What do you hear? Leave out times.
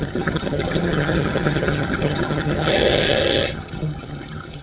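Scuba diver breathing through a regulator underwater.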